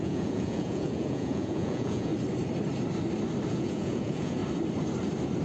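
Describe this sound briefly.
Long freight train of Eas-type open high-sided wagons rolling past close by, with the steady rolling noise of steel wheels on the rails.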